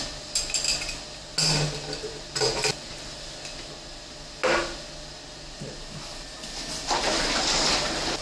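Stainless steel Cornelius (corny) keg lid being seated and clamped shut, a series of sharp metallic clanks and clicks. Near the end, cleaning solution sloshes inside as the keg is tipped and shaken to mix it.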